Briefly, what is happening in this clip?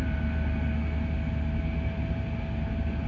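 Cabin noise inside an E7 series Shinkansen running at speed: a steady low rumble of wheels on rail, with a faint whine that slowly rises in pitch.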